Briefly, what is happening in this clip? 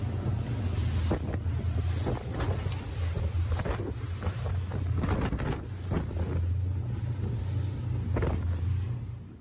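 Motorboat running at speed offshore: a steady low engine drone under rushing water and spray along the hull, with wind buffeting the microphone.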